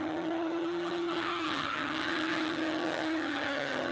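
Toyota Supra's twin-scroll turbocharged 3-litre inline-six revving up and holding at high revs, dipping slightly a little under two seconds in, while the rear tyres spin and squeal in a smoky burnout.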